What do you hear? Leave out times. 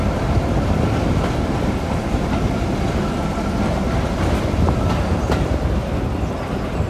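Class 08 diesel-electric shunter hauling a train.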